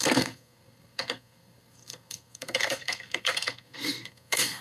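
Plastic parts of a Ryusoulger Kishiryu robot toy clicking and rattling as pieces are pulled off and snapped back on. A brief clatter at the start, then a string of separate, irregular clicks, the sharpest about four and a half seconds in.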